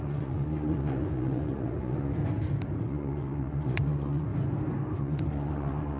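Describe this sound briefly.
Parsennbahn funicular car running down its track: a steady low rumble and hum of the car on the rails, with occasional sharp clicks and knocks.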